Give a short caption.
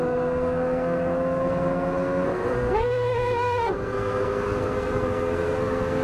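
Motorcycle engine running at high revs on the move, its pitch slowly climbing and easing off.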